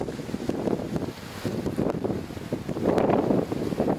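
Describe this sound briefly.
Gusty thunderstorm wind buffeting the microphone in uneven rushes.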